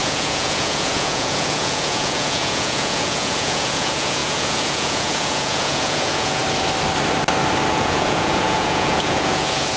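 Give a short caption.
Ice plant machinery, plate ice machine and refrigeration equipment, running: a loud, steady rushing noise with a faint steady hum and a few sharp ticks.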